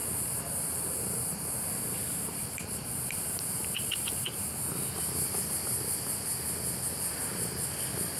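Steady, high-pitched chirring of insects. About two and a half seconds in comes a quick run of about seven sharp clicks, spread over a second and a half.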